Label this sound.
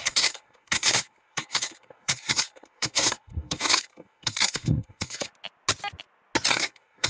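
digging tool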